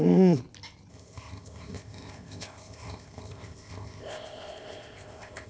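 A cat licking creamy paste treat from a squeeze tube, with many small, rapid wet clicks of its tongue. It opens with a louder, low, hummed voice sound lasting about a second.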